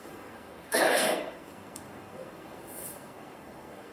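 A single short cough from a man about a second in, over faint steady room hiss.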